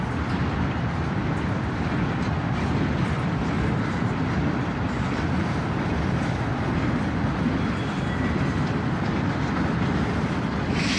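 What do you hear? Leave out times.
Freight cars rolling slowly past: a steady rumble of steel wheels on rails.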